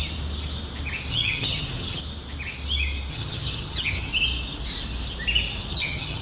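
Birds chirping: many short, quick, falling chirps overlapping one another, over a low steady rumble.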